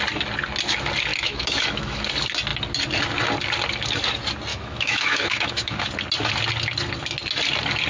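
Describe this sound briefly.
Metal spatula stirring crabs, mussels and corn cobs in a wok of broth: shells clinking and rattling against the metal pan, with the liquid sloshing.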